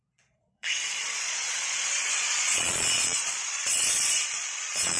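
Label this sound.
angle grinder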